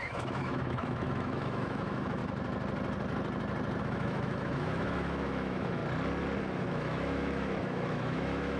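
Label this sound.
small engine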